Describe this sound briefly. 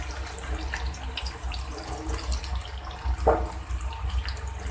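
Food deep-frying in hot oil in a wok, the oil sizzling and crackling with many small pops.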